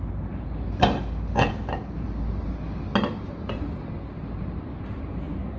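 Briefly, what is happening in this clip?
Small glass jars of water clinking and knocking against a glass bowl and tabletop as they are handled.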